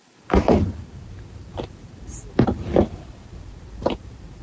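Cardboard figure box handled on a tabletop: a sharp knock about half a second in, then several lighter taps and clicks and a short brushing sound as it is turned around.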